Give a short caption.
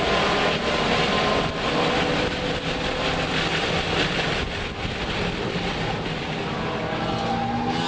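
Lexus IS300 race car's 3.0-litre inline-six heard from inside the cabin while it is driven hard, its note climbing through the revs and dropping back repeatedly as it is run through the gears, over road and wind noise.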